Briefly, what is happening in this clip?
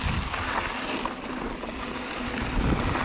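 Wind buffeting an action camera's microphone during a fast mountain bike ride on dirt singletrack, over the noise of the 2016 Ibis Mojo HD3's tyres rolling on the trail and frequent knocks and rattles from the bike hitting bumps.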